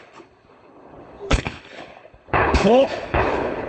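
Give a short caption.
Shotgun firing at clay targets.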